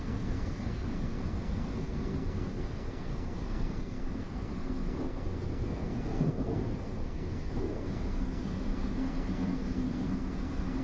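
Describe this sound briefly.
JR West 225 series 100-subseries electric train running, heard from inside the car.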